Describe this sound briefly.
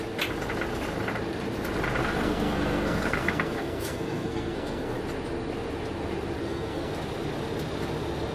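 Large bus's diesel engine running and cabin noise, heard from inside the bus as it drives slowly.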